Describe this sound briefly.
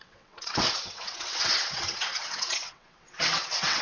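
Thin plastic carry bag rustling and crinkling in bursts as it is pulled off a cardboard cake box.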